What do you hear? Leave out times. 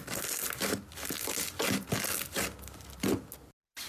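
Foamy slime being pressed, squeezed and stretched by hand: a dense, uneven run of wet crackling and popping as trapped air bubbles burst.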